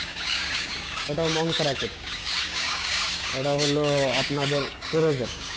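A crowd of young monk parakeets (Quaker parrots) squawking all together, a continuous dense chorus of harsh high calls.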